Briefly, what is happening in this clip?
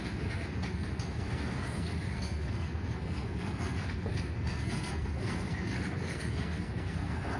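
Loaded coal goods wagons rolling past on the track: a steady heavy rumble of steel wheels on rails, with the clatter of wheels over rail joints.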